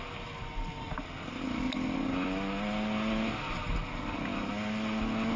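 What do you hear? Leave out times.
Gas Gas EC 125 two-stroke enduro engine heard on board while riding, its note climbing and dropping back again and again as the revs rise and fall through the gears. A few sharp knocks sound along the way.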